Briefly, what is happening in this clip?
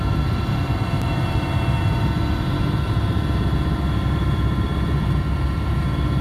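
Steady aircraft engine drone heard from inside the cabin in flight: a loud, unbroken deep rumble with several steady tones above it.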